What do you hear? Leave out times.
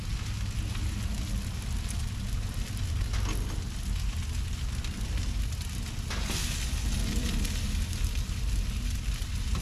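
Chicken quarters sizzling and crackling on an open gas grill, over a low steady rumble.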